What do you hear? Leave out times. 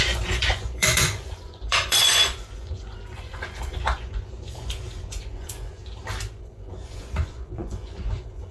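Wooden spoon stirring a thick quinoa stew in a stainless-steel pot, knocking and scraping against the pot's sides and bottom as a string of small clicks.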